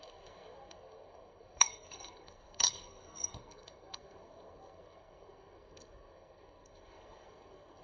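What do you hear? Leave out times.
A metal fork clinking against a ceramic bowl.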